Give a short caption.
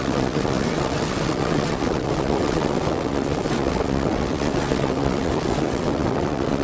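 Towing motorboat's engine running steadily under a loud rush of wind on the microphone and churning wake water.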